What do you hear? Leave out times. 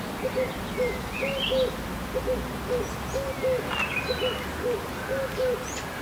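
Birds calling: one bird repeats short, low notes, each rising and falling, in quick pairs and threes, while small birds chirp higher above it.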